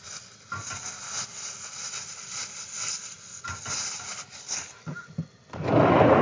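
Food sizzling in a frying pan on a camp stove: a steady, crackly high hiss, with some plastic-packet rustling. Near the end, about a second of louder rustling ends in a sharp knock.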